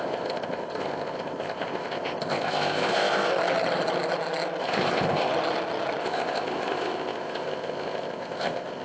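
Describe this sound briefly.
Armattan CNC 355 quadcopter's electric motors and propellers whirring in flight, heard from the camera mounted on the craft. Several steady tones drift in pitch as the throttle changes.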